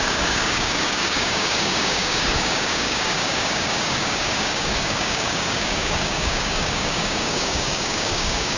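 Waterfall pouring down a rock face, a steady, unbroken rush of falling water.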